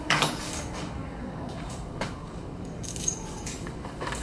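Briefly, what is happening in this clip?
Small metal bolts and nuts clinking in the hands as a nut is threaded onto a bolt: a few scattered sharp metallic clinks.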